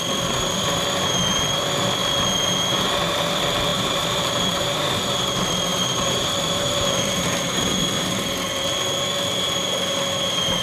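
Small high-speed electric kitchen motor of the blender kind, running with a steady high whine.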